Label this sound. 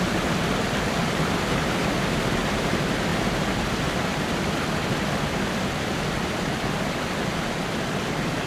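waterfall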